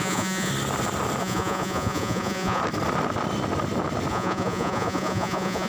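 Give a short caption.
Steady loud rush of wind and road noise picked up on a moving motorcycle riding through traffic.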